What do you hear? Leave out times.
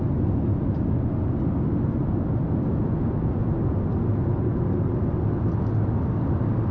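Jet airliner cabin noise in flight: the steady low rumble of the engines and airflow, even throughout.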